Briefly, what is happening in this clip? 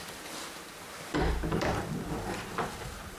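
Wooden interior door with glass panes being handled.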